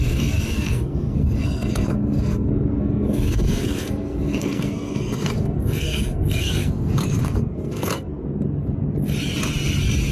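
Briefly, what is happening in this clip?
Kabolite K961-100 1/18-scale hydraulic RC excavator working: its hydraulic pump whines in spells that cut in and out as the boom, arm and tracks are moved.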